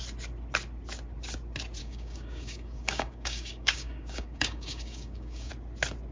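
A tarot deck being shuffled overhand: a run of soft card slaps at an uneven pace, with a sharper snap every second or so.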